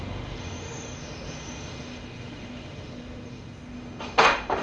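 Steady workshop background noise with a faint hum, then three loud clatters close together near the end as metal hand tools are handled on the wooden workbench board.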